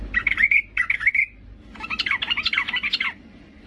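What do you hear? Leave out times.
Yellow-vented bulbul calling, the female's call to a male.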